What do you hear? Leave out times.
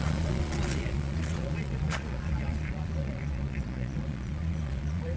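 Street traffic.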